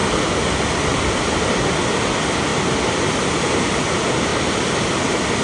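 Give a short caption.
Steady rushing of waterfalls, an even hiss of falling water with no break or change.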